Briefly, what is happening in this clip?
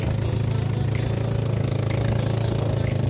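Engine of a motorized outrigger boat (bangka) running steadily at cruising speed, a constant low drone.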